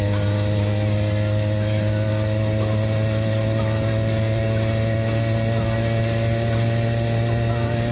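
80cc BikeBerry two-stroke engine on a motorized bicycle running at a steady cruising speed, holding an even note with no breaks.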